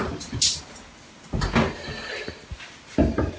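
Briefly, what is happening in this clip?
Scattered soft knocks, clicks and rustles of a plastic test-kit case being handled at a sink.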